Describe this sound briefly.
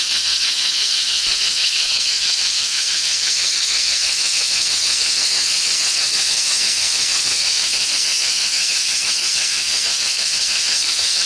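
Model horizontal mill engine with a brass cylinder running on compressed air.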